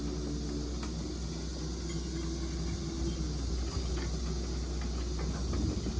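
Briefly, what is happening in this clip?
Doosan DX225LC crawler excavator's diesel engine running steadily with a deep hum.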